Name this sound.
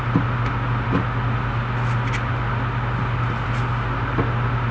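hand cutter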